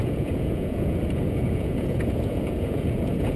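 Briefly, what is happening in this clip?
Iceboat runners sliding over lake ice, a steady rumbling scrape with the ice drumming beneath them.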